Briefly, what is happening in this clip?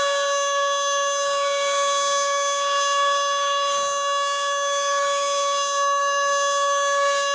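Federal Signal Model 2 electromechanical siren running at full speed on a test, holding one steady, loud wailing tone with no rise or fall.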